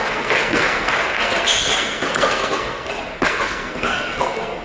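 Pickleball rally: sharp pops of paddles striking the plastic ball and the ball bouncing on an indoor court, a second or so apart.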